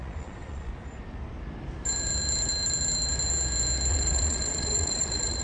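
Smartphone alarm ringing with a steady high-pitched tone over a low rumble. It starts about two seconds in and cuts off suddenly as the alarm is dismissed.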